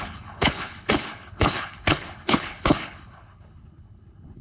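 Seven rapid semi-automatic shots, about two a second, from a Stag Arms AR-15 firing .223 rounds through a Nelson Precision Little Spoon .22LR rimfire suppressor. Each shot is a sharp crack with a short tail, then the firing stops about three seconds in.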